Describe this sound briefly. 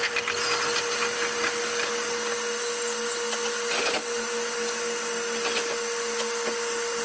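Train running noise from the driver's cab, sped up eightfold into a dense, high whirr like a drill or vacuum cleaner.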